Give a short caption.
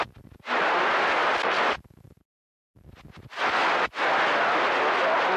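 CB radio receiver on channel 28 picking up skip: constant static with faint, overlapping, unintelligible voices of distant stations piled on top of each other.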